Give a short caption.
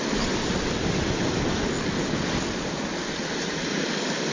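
Sea surf breaking and washing over rocks just below: a steady rushing noise.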